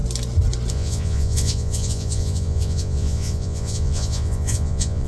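Butter sizzling softly in a small nonstick skillet, a scatter of faint irregular crackles as it foams and cooks off, over a steady low hum.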